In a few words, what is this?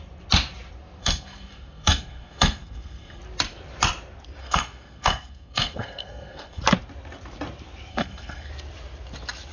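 hammer on knife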